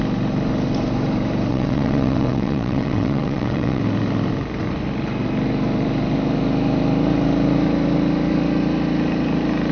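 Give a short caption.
Motorcycle engine running steadily under load on a gravel track.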